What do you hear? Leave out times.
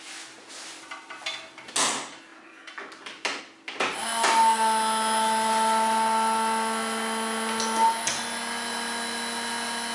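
Rustling plastic vacuum-bag sheeting and a knock.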